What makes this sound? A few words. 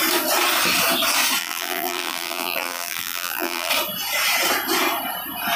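spatula stirring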